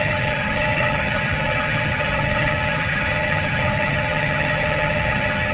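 Honda Gold Wing GL1800 flat-six engine idling steadily, with the bike standing still.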